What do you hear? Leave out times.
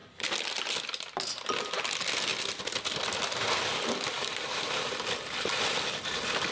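Plastic bag of granola crinkling and dry granola clusters pouring and rattling into a ceramic bowl, with scattered clinks and knocks as the box and bowl are handled on the counter.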